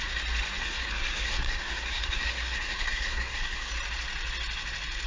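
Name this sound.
kart engine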